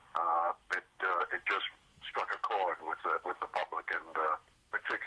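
A man talking over a telephone line, the voice thin and narrow.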